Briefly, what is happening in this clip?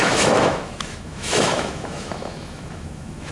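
Karate techniques of the Shito-ryu kata Nipaipo being performed: about seven short swishing rushes of uniform cloth and moving feet, two of them ending in a sharp crack.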